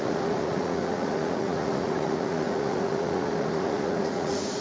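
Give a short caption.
Madrid Metro series 2000A train standing at the platform, its on-board equipment giving a steady hum with a strong held tone. Three short hisses break in.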